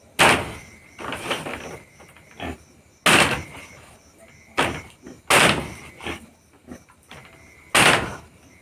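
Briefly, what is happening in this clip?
A large broad-bladed knife chopping meat on a wooden block.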